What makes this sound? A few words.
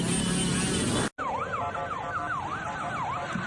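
police siren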